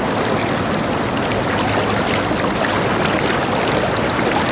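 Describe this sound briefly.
Kenai River current rushing steadily past wading anglers, with small splashes and water ticks scattered through.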